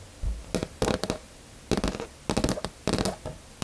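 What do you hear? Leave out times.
Long acrylic fingernails tapping and scratching on a vinyl LP record, in irregular clusters of sharp taps.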